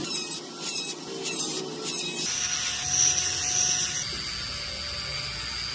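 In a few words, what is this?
power tool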